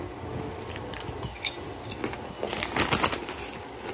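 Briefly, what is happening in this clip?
Kettle-cooked potato chips crunching as they are bitten and chewed close to the microphone, in two crackly spells.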